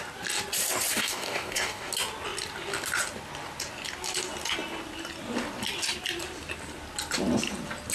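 Close-up chewing and crunching of crisp lettuce and raw vegetables, an irregular run of short crackling bites and mouth clicks.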